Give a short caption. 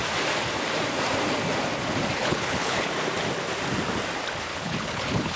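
Open-ocean waves rushing and splashing past the hull of an RM 8.90 sailing yacht under way, with wind buffeting the microphone in irregular gusts.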